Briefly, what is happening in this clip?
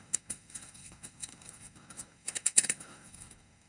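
Metal parts of a vacuum cleaner motor being handled and fitted together by hand: scattered light clicks and clinks.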